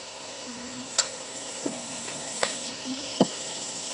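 A few sharp clinks and knocks of a ceramic bowl and plastic ladle against a metal wok as sliced food is tipped into fish broth and the ladle is set down, the last knock the loudest. A steady high hiss sounds underneath, a little louder near the end.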